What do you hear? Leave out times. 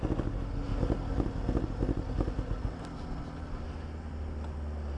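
Motorcycle being tow-started in gear behind a car: a steady rumble of engine and road noise.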